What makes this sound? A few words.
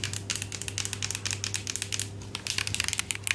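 tapping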